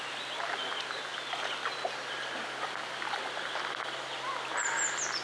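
Outdoor ambience of small birds calling: scattered short chirps, and a quick high trill that falls in pitch about four and a half seconds in, over a steady background hiss.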